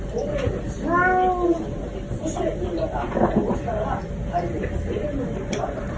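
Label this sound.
cat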